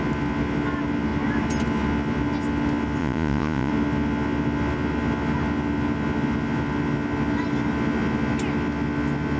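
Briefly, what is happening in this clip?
Steady cabin drone of an Airbus A320 in flight: the jet engines and rushing air making an even roar with a constant low hum.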